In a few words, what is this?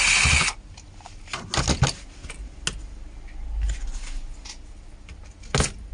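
electric screwdriver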